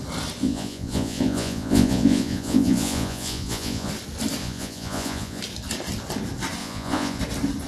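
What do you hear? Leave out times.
Horse walking on the sand footing of an indoor arena, with a run of soft, irregular hoofbeats. A plastic container is dragged behind on a rope and scrapes over the sand.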